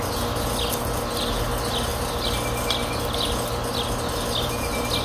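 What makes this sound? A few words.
animal chirping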